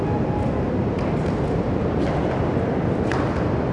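Steady background noise of a large sports hall, with a few sharp clicks from a kung fu performer's movements on the mat, the loudest about three seconds in.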